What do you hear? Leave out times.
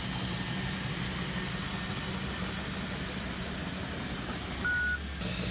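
Komatsu D31P crawler bulldozer's diesel engine running steadily as it pushes dirt.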